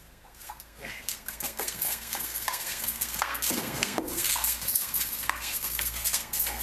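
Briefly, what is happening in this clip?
A German shepherd police dog scuffling and jumping on a concrete floor as it tugs on a toy, its claws clicking and scraping.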